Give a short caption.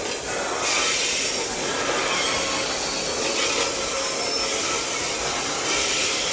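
Loaded coal wagons of a long Babaranjang coal train rolling slowly past, their steel wheels grinding on the rails in a steady noise with faint squealing tones.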